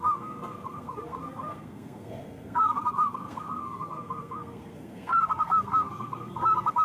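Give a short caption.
Zebra dove (Indonesian local perkutut) cooing: rapid staccato trilled coos.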